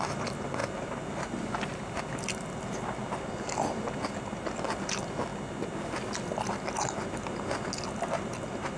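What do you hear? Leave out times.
Close-miked mouth chewing chicken biryani eaten by hand: wet chewing with many small, irregular clicks and crunches.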